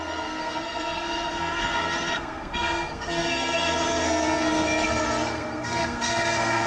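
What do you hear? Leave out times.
An EMD diesel locomotive sounds its horn as it approaches at speed. The horn gives a string of long blasts with brief breaks between them and grows steadily louder.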